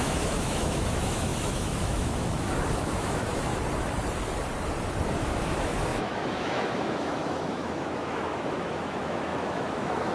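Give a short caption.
Heavy ocean swell breaking and churning over dark volcanic rocks and a pebble shore: a loud, continuous rush of surf.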